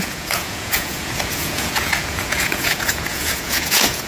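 A small paperboard box being opened by hand and a coiled USB-C cable lifted out: soft rustles and a few light clicks of card, the sharpest click coming right at the end.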